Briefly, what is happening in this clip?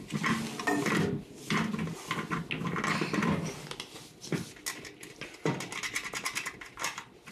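Handling noise from fitting a gas water heater's new burner assembly and thermocouple: scattered clicks, taps and light metal knocks as the parts are worked into the burner compartment.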